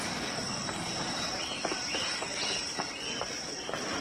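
Steady high-pitched chirring of insects such as crickets, with scattered footsteps and sharp knocks on the walkway.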